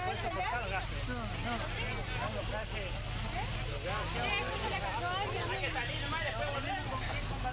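A car engine running close by, a steady low rumble, under several people talking at once.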